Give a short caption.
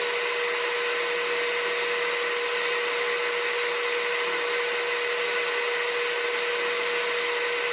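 Steady machine whir with a constant hum, unchanging throughout.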